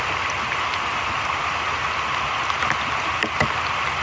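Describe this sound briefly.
Heavy rain falling on a creek and the surrounding foliage: a steady hiss with frequent sharp taps of single drops landing close by.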